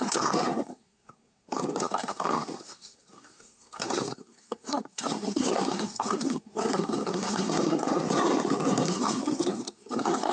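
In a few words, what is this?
plastic bottles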